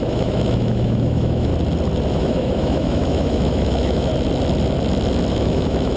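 Flamingo light-sport aircraft's piston engine and propeller droning steadily, heard from inside the cockpit during a landing approach. The engine note drops slightly about one and a half seconds in, then holds.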